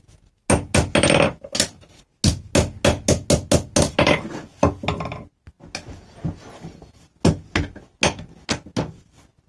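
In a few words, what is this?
hammer on anvil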